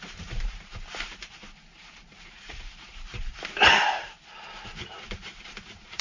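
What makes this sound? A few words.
breathing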